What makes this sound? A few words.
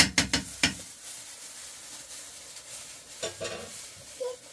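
knocking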